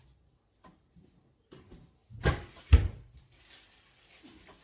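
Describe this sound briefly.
Kitchen clatter as pots, dishes and utensils are handled and set down: scattered knocks and clinks.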